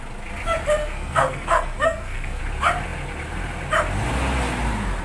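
Mitsubishi 4D56 2.5-litre diesel running steadily just after being started. Over it, a dog barks about seven short times in the first four seconds.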